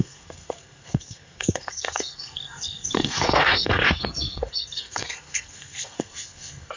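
Handling noise from a phone being moved while filming: scattered sharp clicks and knocks, and a louder rustling burst about three to four and a half seconds in. Faint bird chirps sound in the background.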